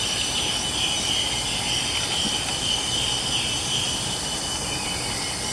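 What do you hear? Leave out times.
Outdoor ambience of insects, likely crickets.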